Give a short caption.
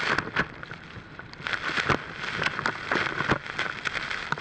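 Water spray and churned wake rushing and splashing over an inflatable towable tube pulled fast behind a jet ski, with wind buffeting the microphone. It starts fairly quiet over a faint engine hum that rises a little.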